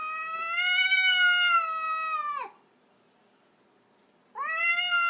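Domestic cat giving two long, drawn-out yowls, the second falling in pitch as it ends: an angry warning call at a strange cat on the other side of a window.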